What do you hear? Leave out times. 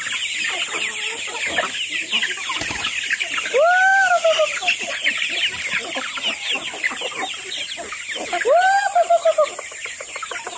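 Chickens calling.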